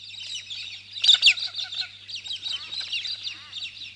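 Many wild birds chirping and calling together in an early-morning chorus, with louder bursts of calls about a second in and near the end. A faint steady low hum runs underneath.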